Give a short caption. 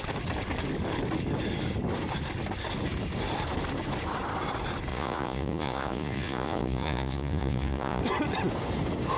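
Hardtail mountain bike riding fast down a dirt forest trail: continuous tyre rumble on the dirt with a constant rattle and many small knocks as the bike runs over roots and bumps.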